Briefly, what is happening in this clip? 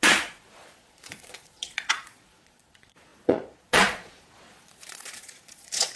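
Scattered clinks and knocks of glass bowls against a plastic blender jug as ingredients are tipped in.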